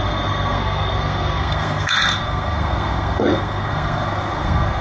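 Silicone spatula stirring minced shallots in a non-stick frying pan, with two short knocks of the spatula against the pan about two and three and a half seconds in. Under it are a steady low hum and a faint steady whine.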